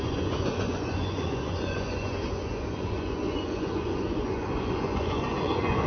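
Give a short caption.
Freight train of empty double-stack well cars rolling past, with steady wheel-on-rail noise, clickety-clack over the rail joints and some thin wheel squeal.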